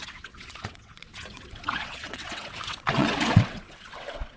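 Water splashing and trickling, loudest a little after three seconds in.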